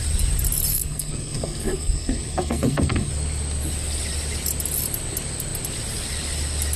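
Steady low hum of a small boat engine running, with a thin steady insect whine high above it. About two and a half seconds in there is a quick run of clicks and knocks.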